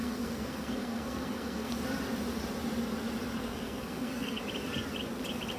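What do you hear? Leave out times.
A honeybee colony humming steadily: the low, even buzz of many bees around an opened hive.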